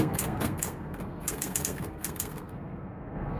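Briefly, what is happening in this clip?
Smith-Corona Electra 110 electric typewriter typing: its motor hums steadily underneath, and the keys strike in quick bursts of sharp clacks, with short pauses between bursts.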